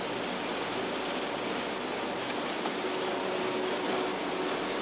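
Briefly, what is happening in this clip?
Steady street noise, a dense hiss with a faint mechanical hum.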